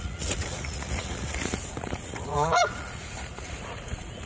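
A Canada goose gives one loud, harsh honk about two and a half seconds in. It is the agitated honking of a goose that is not happy.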